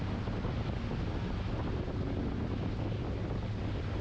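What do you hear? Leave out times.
Boat under way: a steady rush of wind on the microphone and moving water, over the steady low hum of the boat's motor.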